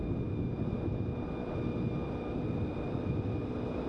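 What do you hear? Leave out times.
Motorcycle engine heard from on board: it runs at a steady pitch.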